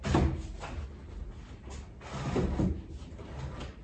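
Wooden dining chair being handled, knocking and bumping: one sharp knock just after the start and a double bump about two and a half seconds in.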